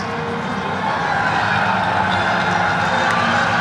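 Steady low crowd murmur from spectators in the stands, with faint scattered cheering and clapping.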